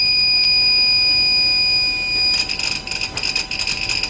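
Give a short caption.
Microtek inverter's buzzer sounding one continuous high-pitched beep that never breaks: the false overload alarm of a hung control IC, which keeps beeping even with the on/off switch turned off.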